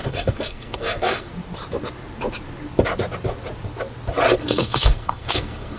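Block eraser scrubbing back and forth on sketchbook paper, rubbing out pencil lines in a series of soft, short strokes. Two sharper taps about four and a half seconds in.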